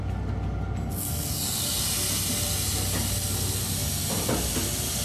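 Food frying in a hot pan: a sizzle starts suddenly about half a second in and holds steady, with a couple of light knocks near the end.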